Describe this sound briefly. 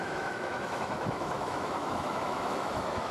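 Electric locomotive hauling an intermodal freight train of pocket wagons loaded with semitrailers, rolling past.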